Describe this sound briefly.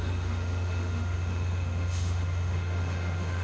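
VIA Rail F40PH-2 diesel passenger locomotive and its coaches passing close by at a level crossing, the engine giving a steady low hum.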